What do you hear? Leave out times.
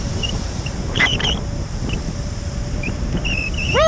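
Strong wind buffeting the camera's microphone with a steady low rumble.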